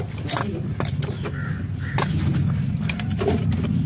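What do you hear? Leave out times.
Socket wrench working a bolt on a harvester's track roller.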